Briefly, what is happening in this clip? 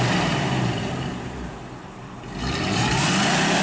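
1964 Chevrolet Impala's V8 engine idling steadily.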